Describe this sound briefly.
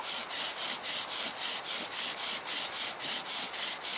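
Bow drill at work: a carved wooden spindle grinding in a wooden hearth board as the bow is drawn back and forth, an even rasping in fast regular strokes, with two sharp clicks along the way. The friction is meant to heat the wood to an ember.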